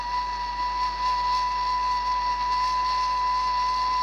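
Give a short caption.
Gas brazing torch burning with a steady high whistle over its hiss.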